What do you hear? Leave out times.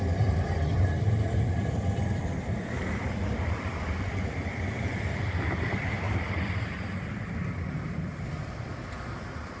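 Kagoshima City streetcars passing close by on street track.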